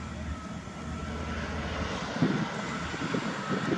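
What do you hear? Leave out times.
A steady engine drone that slowly grows louder, with a faint steady high whine over it.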